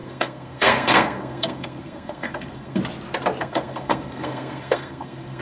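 Sears Best Corrector electric typewriter's mechanism clacking: a loud clack about half a second in, then scattered lighter clicks and knocks. A steady low hum runs underneath.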